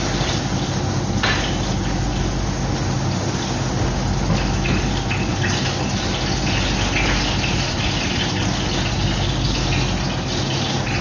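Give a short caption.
Kitchen room sound: a steady low hum under a constant hiss, with scattered light knocks and clicks.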